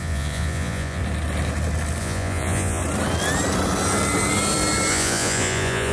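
E-flite Air Tractor electric RC model plane's motor and propeller whining up in pitch as it accelerates down the runway for takeoff. It grows louder as it passes, peaking about four and a half seconds in, then starts to fade.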